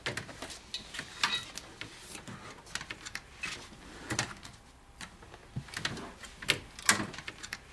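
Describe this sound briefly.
Scattered clicks, knocks and rustles of a slide-out drawer on a footbed-molding unit being opened and a footbed blank handled in it.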